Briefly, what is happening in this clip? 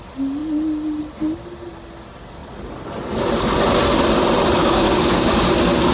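Automatic car wash machine working over the car, heard from inside the cabin.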